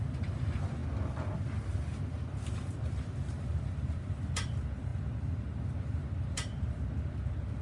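Steady low rumble, with two sharp clicks about two seconds apart in the second half, as hands press on the upper back of a patient lying face down on a chiropractic table.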